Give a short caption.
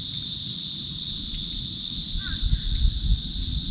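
A steady high-pitched insect chorus drones throughout.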